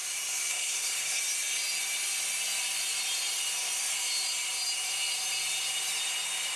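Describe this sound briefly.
Makita 5604R circular saw ripping a long wooden stud along the grain with its blade tilted for a bevel cut.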